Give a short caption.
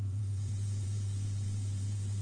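Airbrush spraying paint onto small plastic model parts with a steady hiss that cuts off briefly several times as the trigger is released, over a steady low motor hum.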